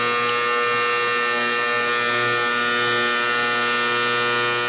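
Ultrasonic cleaner running on a tank of diesel fuel: a loud, steady electric buzz with many even overtones. It is cavitating the old lithium grease out of linear bearings. The buzz fades out at the very end.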